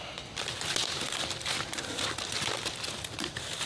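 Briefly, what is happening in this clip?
Dry leaf litter rustling and crackling under hands and feet, with irregular sharp twig snaps, as someone works at the base of saplings on the forest floor.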